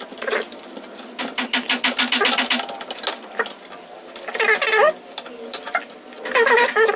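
Clicks and rattles of metal and plastic computer-case parts being handled: a desktop's drive bay and its optical and hard drive carriers being slid and pressed into place, with a run of quick, even clicking in the first half.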